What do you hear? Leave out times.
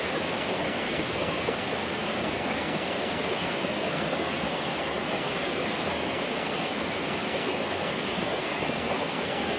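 Shallow stream running over rocks: a steady, unbroken rush of water.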